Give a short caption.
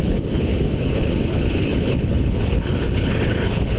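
KTM enduro motorcycle's single-cylinder four-stroke engine running at speed, heard from on the bike with wind rushing over the microphone.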